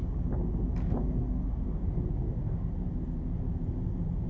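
Steady low drone of a large car ferry's engines and deck machinery under way, with a faint steady hum. A couple of light clicks about a second in.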